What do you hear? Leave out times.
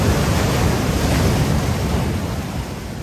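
Ocean surf breaking and washing through boulders on a rocky shore.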